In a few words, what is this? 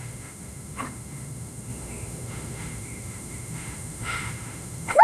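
dog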